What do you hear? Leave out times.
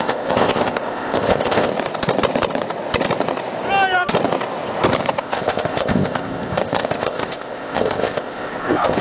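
Rapid gunfire from several assault rifles, shots coming close together and overlapping in dense volleys. It is blank fire in a staged tactical demonstration.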